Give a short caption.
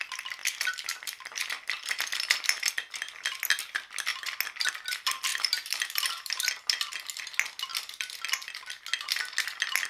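Oyster shells clinking and rattling against one another in many small, sharp clicks.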